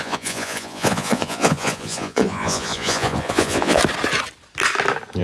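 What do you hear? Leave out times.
Hands rummaging through a box of packaged goods: plastic wrap crinkling and small cardboard boxes shifting and knocking against each other in irregular bursts.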